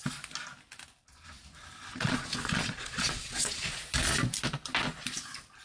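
Crinkling and crackling of electrical tape and parts being handled on a workbench, busiest in the middle, with a sharp knock about four seconds in.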